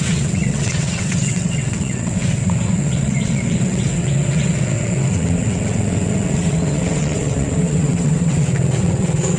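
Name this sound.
engine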